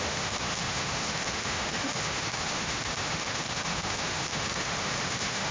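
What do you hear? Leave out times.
Steady rain falling on grass and puddled ground, an even hiss with frequent sharp, close drop hits scattered through it.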